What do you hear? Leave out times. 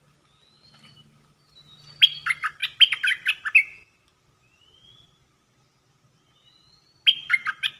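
Caged decoy bulbul singing.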